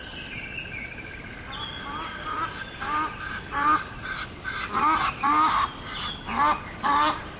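Geese honking in a series of short calls that grow louder and more frequent in the second half, with fainter higher bird chirps early on.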